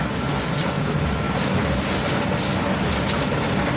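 Industrial paper-printing machine running: steady machine noise with a low hum and faint high clicks recurring about twice a second.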